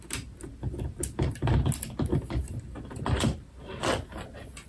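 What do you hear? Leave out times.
LEGO bricks being handled and pressed together: irregular small plastic clicks and clatter, with a few louder knocks.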